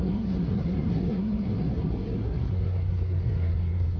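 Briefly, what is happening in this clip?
Harley-Davidson Street 500's 500 cc V-twin engine running steadily under way through an aftermarket Vance & Hines exhaust, its note shifting in pitch a few times as the speed changes.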